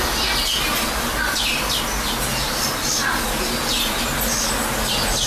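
Grey singer × serin hybrid finch twittering: a quick series of short, high, downward-sweeping chirps, several a second, over a low steady hum.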